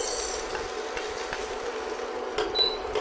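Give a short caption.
Induction cooktop humming steadily.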